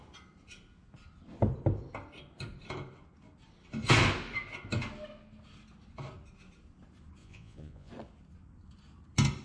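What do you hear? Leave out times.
Ball-peen hammer tapping a sheet-metal bracket on a metal tube frame. A few separate knocks and handling of the metal parts come first.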